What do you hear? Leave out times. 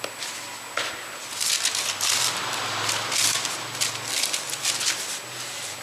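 A few light clicks and knocks.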